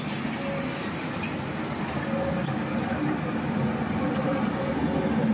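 Water is poured into a pan of fried spice paste made with whisked yoghurt, and the mixture then simmers steadily, with a few small ticks. This is the stage where the fried masala is thinned with a little water to make the curry's gravy.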